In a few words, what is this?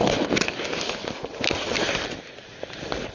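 rustling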